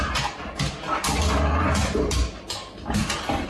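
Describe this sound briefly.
Boxer dog making play noises while he mouths and noses at a person's hand: a run of short, breathy sounds with a low rumble now and then.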